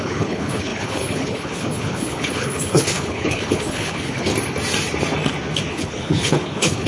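Scattered light taps and thuds over a steady background hiss, more of them from about two and a half seconds in: a toddler's bare feet on a concrete floor and kicks of a small plastic ball.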